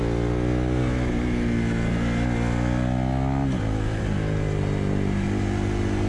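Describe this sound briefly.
Husqvarna Vitpilen 401's single-cylinder engine under way, its pitch climbing and falling again and again as the rider accelerates and eases off through bends. Sudden drops in pitch between the climbs mark gear changes.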